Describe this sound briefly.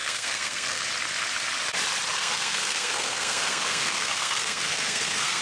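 Water from a garden hose spraying forcefully onto beef intestines and the wet wooden table beneath them as gloved hands rub them, a steady loud splashing hiss.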